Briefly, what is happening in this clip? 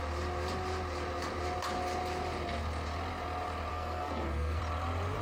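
Skid steer loader's engine starting up and running steadily as the machine is driven.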